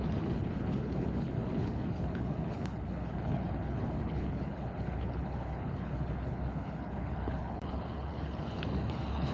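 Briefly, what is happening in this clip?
Steady low rumble of a passing ship's engine and its wash across the water.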